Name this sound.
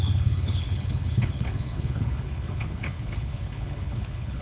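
rooster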